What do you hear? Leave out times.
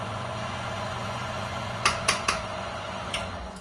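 Niche Zero conical burr grinder grinding a dose of espresso beans with a loud, steady grinding noise.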